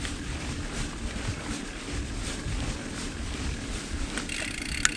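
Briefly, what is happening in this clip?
Mountain bike being ridden over a trail.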